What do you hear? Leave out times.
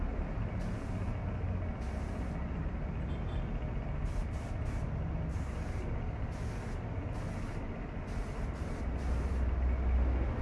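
Gravity-feed air spray gun spraying primer.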